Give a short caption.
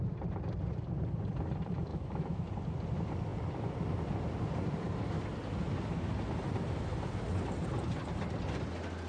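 Vehicle driving on a rough dirt road, heard from inside the cabin: a steady rumble of engine and road with scattered knocks and rattles.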